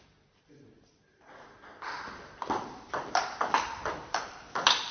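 Table tennis rally: the ball clicking off bats faced with Pryde 30 and Tuttle 55A rubbers and bouncing on the table in quick alternation. It starts about one and a half seconds in, and the strokes come faster toward the end.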